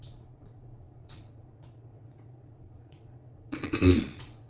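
Small soft clicks and squishes of a cooked shrimp's shell being pulled apart by hand. Near the end, a loud short throaty sound from the eater, a burp or throat clearing.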